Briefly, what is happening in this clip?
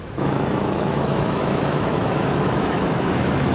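Street traffic: vehicle engines running and passing with road noise.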